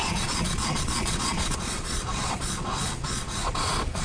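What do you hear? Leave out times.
A stick of charcoal scratching over medium-surface drawing paper in rapid short strokes.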